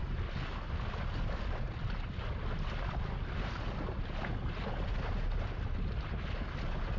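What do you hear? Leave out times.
Wind buffeting the microphone over water rushing and splashing along the bow of a sailboat under sail, a steady rumble with many short splashes.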